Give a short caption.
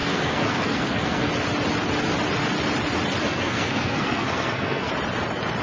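Yamaha RX-King's 135 cc two-stroke single-cylinder engine running under way with its stock catalytic silencer.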